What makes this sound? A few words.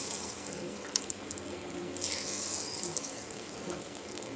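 deep frying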